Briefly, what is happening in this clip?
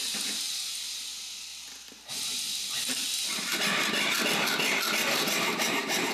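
Jeweller's hand tools working a thin 18K gold sheet on a wooden bench pin.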